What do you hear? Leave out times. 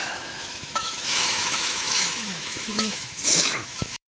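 Greens frying and sizzling in a pan, stirred with a spoon that scrapes and knocks against the pan.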